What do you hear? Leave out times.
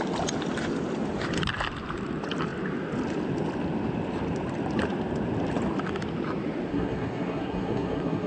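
Shallow stream running over stones close by.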